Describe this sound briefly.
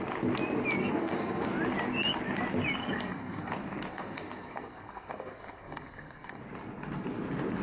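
Narrow-gauge HO model train, built from Bemo models, running on the layout's track: a rumble of wheels and motor with scattered clicks over rail joints.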